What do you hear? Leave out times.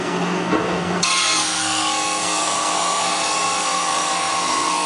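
Everett 16-MIT 10 hp abrasive cut-off saw running with its dust collector.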